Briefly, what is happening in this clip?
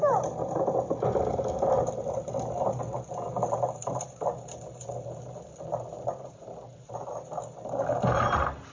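A baby babbling and making small gliding vocal sounds, mixed with rustle and clicks from close handling.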